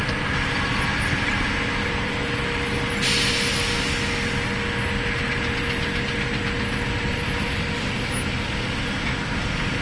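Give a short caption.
Diesel locomotive idling with a steady rumble and hum.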